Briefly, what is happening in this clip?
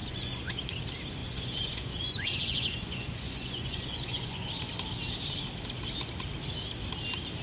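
Many wild birds calling at once, a busy mix of short chirps, trills and quick whistled glides, with a few louder flurries, over a steady low rumble.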